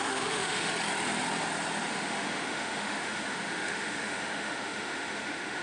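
Road traffic: the engines and tyres of buses and cars moving along the road, a steady rush of noise that slowly fades.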